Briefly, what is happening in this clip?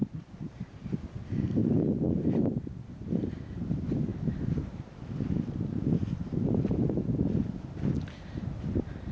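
Irregular low rumbling gusts of wind buffeting a handheld camera's microphone, mixed with handling and footstep noise as it is carried along a sandy beach.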